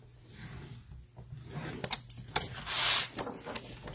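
Cardstock being scored and moved on a paper trimmer: scattered light clicks and taps, and a short scraping swish of paper about three seconds in.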